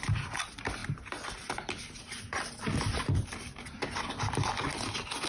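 Hands handling a white paperboard watch box: the end flap is opened and the inner tray slid out, giving scattered light taps and paper rustles with a few soft thumps about two and a half seconds in.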